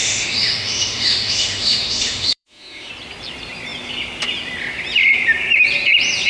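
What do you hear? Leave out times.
Several birds chirping and calling in quick, overlapping phrases of short rising and falling notes, over a faint steady low hum.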